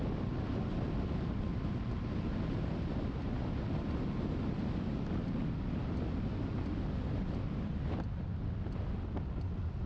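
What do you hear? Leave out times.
Steady wind rush and road noise from a moving motor scooter, with a low engine drone underneath, picked up by an action camera mounted on the scooter.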